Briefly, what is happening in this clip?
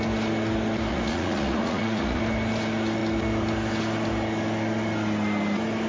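Leaf blower running steadily, driving air through an air-jet snow shovel attachment to clear snow: a constant whine over a rush of air. Its pitch drops briefly a few times.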